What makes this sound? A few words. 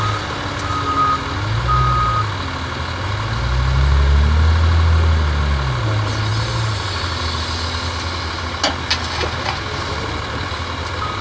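wheel loader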